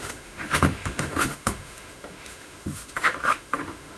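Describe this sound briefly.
Fused plastic perler-bead pieces being pressed and pushed together by hand: faint scattered clicks and scratchy rubbing of plastic in a few short clusters with quiet gaps between.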